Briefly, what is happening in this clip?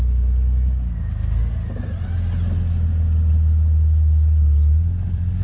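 Jeep Cherokee XJ engine running under load while plowing snow, its pitch shifting as the Jeep moves.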